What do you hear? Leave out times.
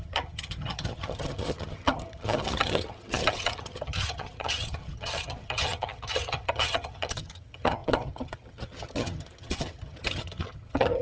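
Hand tools on metal: a ratchet wrench clicking and metal parts clanking while the trailer tongue jack's mounting bolts are taken out, with many irregular clicks and knocks.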